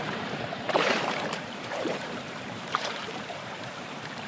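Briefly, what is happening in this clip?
Steady rush and ripple of water in a shallow hot spring creek.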